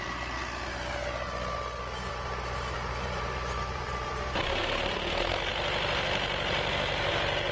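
Tractor engine running steadily as the tractor pulls rotary potato weeders along the rows. About four and a half seconds in, the sound cuts abruptly to a louder, closer engine with more noise.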